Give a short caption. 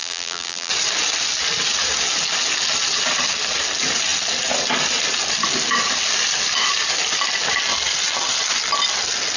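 Hot oil sizzling steadily in a nonstick pan as a tempering of urad dal, mustard seeds, dried red chillies and curry leaves fries, with a spoon stirring and scraping through it and small pops and clicks.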